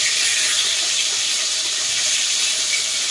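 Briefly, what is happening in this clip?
Fish pieces frying in hot mustard oil in a kadai: a steady sizzle with fine crackling throughout.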